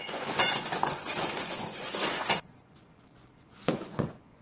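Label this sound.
knife chopping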